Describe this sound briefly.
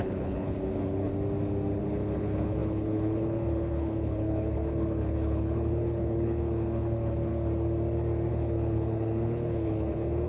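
Can-Am Renegade 1000R ATV's V-twin engine pulling at a steady throttle through a flooded trail.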